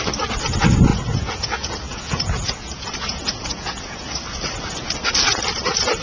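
Young black Labrador retriever breathing and moving about close to the microphone, among a spread of small clicks and rustles, with low thumps about one and two and a half seconds in from the handheld camera being moved.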